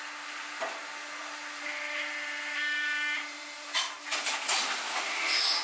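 Firewood saw-splitter processor running with a steady hum and a brief higher whine midway. From about four seconds in comes a run of loud knocks and cracks of wood being worked through the machine.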